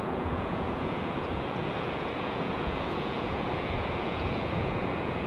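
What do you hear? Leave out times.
An Airbus A350's two turbofan engines at takeoff thrust as the jet rolls down the runway and lifts off: a steady, continuous jet roar.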